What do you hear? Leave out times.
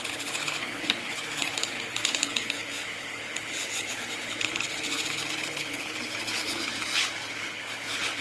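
3D printer printing.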